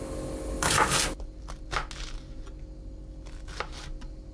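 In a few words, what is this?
clicks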